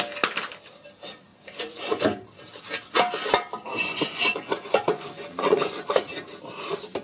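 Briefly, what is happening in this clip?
Engine oil sump being prised and worked free from the bottom of the engine: irregular metallic knocks, scrapes and clanks, some with short ringing notes, as the sealant-bonded pan is levered loose and manoeuvred down.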